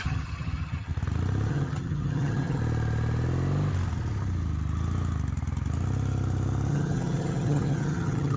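Kawasaki W800's air-cooled parallel-twin engine accelerating, its pitch climbing, dropping at a gear change about three and a half seconds in, then climbing again.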